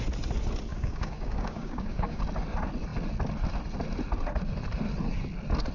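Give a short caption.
Propain Tyee enduro mountain bike descending a dirt and gravel forest trail: tyres rolling and crunching over the surface, with steady rattles and knocks from the bike and wind rumbling on the microphone.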